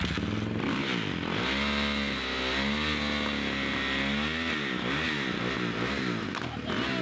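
Motocross dirt bike kick-started, catching about a quarter second in, then revved up and down repeatedly by the rider sitting on it.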